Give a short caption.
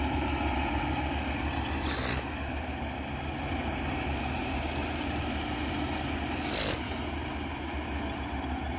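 Rice combine harvester's engine running steadily as the machine cuts rice, a continuous low drone.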